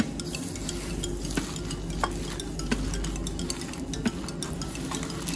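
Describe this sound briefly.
Gloved hand squeezing and mixing a wet sardine, carrot and egg filling in a glass bowl, faint squishing with scattered light clicks against the glass.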